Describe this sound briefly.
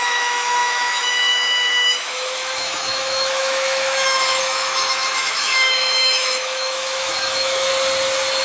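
Compact trim router running with a steady high whine as a round-over bit cuts along plywood edges, the pitch sagging slightly a few times as the bit takes load.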